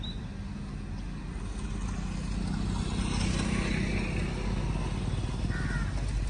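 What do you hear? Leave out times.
Passing road traffic.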